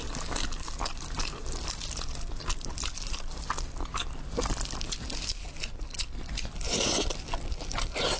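Close-miked mukbang eating: a person chewing and biting food, with a dense run of sharp wet mouth clicks. Near the end come two louder, longer rushing sounds about a second apart.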